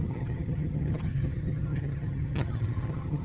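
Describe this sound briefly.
JCB 3DX backhoe loader's diesel engine running under load as the backhoe digs and lifts soil, with a few sharp knocks.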